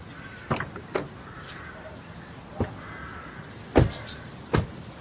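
Car doors being handled: a few light latch clicks, then two solid door thuds, the first, about three and a half seconds in, the loudest.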